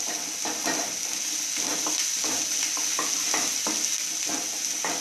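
Chopped onions, green chillies and green garlic sizzling in oil in a nonstick kadhai, with a steady hiss, while a spatula stirs and scrapes the pan in short, irregular strokes.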